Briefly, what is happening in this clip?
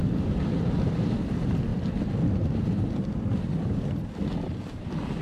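Low, steady wind noise buffeting the microphone on a moving dog sled.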